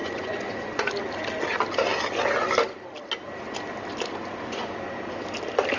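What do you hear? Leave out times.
A spatula stirring and scraping through wet grated ash gourd in a stainless steel pot as a stream of milk is poured in, with scattered clicks of the spatula against the pot.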